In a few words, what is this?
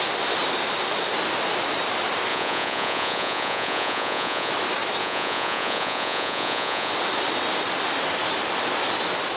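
outdoor ambience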